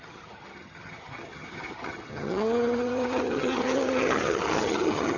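Skateboard wheels rolling on a paved path, the rolling noise growing louder about halfway through as the board comes up close. Over it, a single drawn-out vocal call lasts about two seconds.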